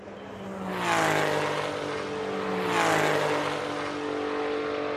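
Race car engines at speed: two cars pass close by, about a second and about three seconds in, the engine pitch dropping as each goes past, then engine sound holds steady.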